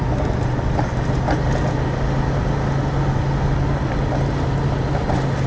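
Kawasaki Fury 125's small single-cylinder four-stroke engine running at a steady cruising speed, a low even hum under a hiss of road and wind noise.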